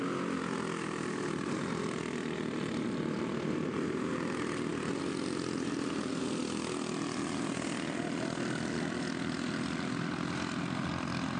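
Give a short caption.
Several box stock racing karts with clone four-stroke single-cylinder engines running flat out around a dirt oval, a steady drone of overlapping engine pitches.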